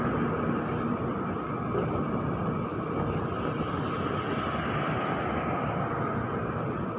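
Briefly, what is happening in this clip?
Steady rush of wind and road noise from a scooter moving at speed, with the scooter's small engine running underneath.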